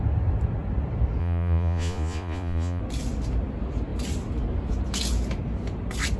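Footsteps on wet decking boards, soft squishy steps about once a second, over a steady low rumble. A single sharp click near the end.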